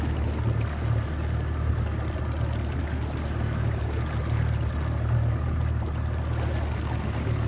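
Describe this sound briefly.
Boat engine running steadily with a constant low hum, over the hiss of water moving past the hull.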